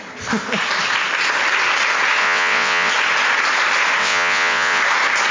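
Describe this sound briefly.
A short laugh of four quick bursts.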